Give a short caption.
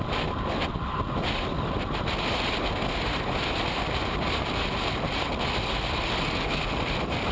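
Wind noise on the camera microphone of a road bike being ridden along an asphalt path.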